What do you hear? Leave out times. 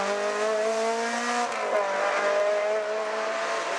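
Renault Clio rally car's engine accelerating hard uphill, its pitch climbing through the gears.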